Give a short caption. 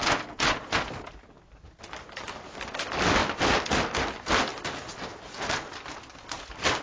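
Gear being handled and put away: a long run of knocks, thunks and clatter.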